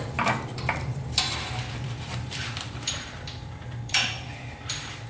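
Scattered light metallic clinks and scrapes of a starter mounting bolt being fished into place by hand against the engine and starter, over a steady low hum.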